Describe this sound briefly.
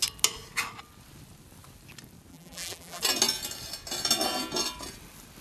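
Metal clinking and scraping against a steel frying pan as crêpes are handled in the pan.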